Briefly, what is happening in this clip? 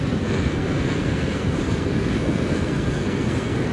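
Freight train cars rolling past on steel rails: a steady rumble of wheels on track that goes on without a break.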